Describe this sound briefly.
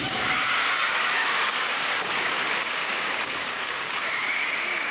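Female kendo fencers' kiai: long, high-pitched yells repeated through the bout, with the sharp cracks of bamboo shinai and stamping on the wooden floor in between.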